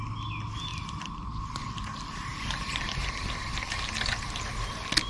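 Out on the water from a fishing boat: a steady low rumble of wind and lapping water with a constant thin hum from the bow's electric trolling motor, birds chirping short falling notes over it, and a couple of sharp clicks near the end.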